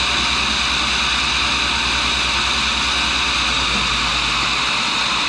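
1942 Cincinnati tool and cutter grinder running, its cup wheel spinning with a steady hiss over a low hum. The low hum fades about four and a half seconds in.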